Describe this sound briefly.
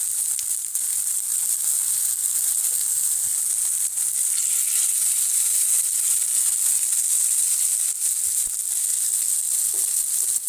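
Chicken kabab patties sizzling as they shallow-fry in hot oil in a pan.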